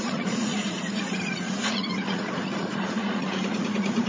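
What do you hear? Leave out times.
Oxy-fuel cutting torch hissing steadily as its flame cuts through steel plate, over a steady low hum.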